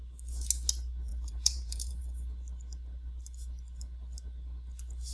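Stylus tapping and scratching on a tablet screen while handwriting: irregular light clicks and scratches, over a steady low hum.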